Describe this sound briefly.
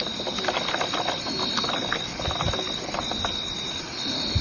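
Light, irregular clicks and taps of a makeshift stirrer against a cut-down plastic bottle as coffee is stirred by hand.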